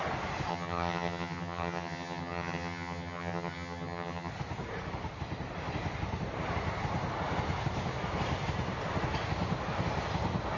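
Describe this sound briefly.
A train's horn sounds in short blasts.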